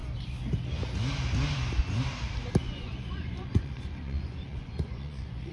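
Distant voices on a football pitch with several sharp thuds of a football being kicked, the sharpest about three and a half seconds in.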